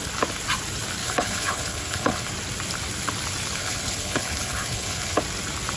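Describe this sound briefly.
Meat sizzling in a frying pan on a portable gas stove, with a kitchen knife chopping on a plastic cutting board.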